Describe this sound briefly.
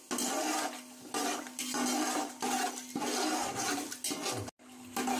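Steel spoon stirring whole spices in hot oil inside a steel cooking pot, scraping and clinking against the pot's sides and bottom in quick repeated strokes.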